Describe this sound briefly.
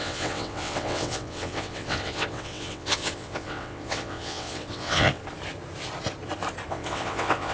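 Hands handling a cardboard gift box and its inserts: rubbing and scraping of cardboard.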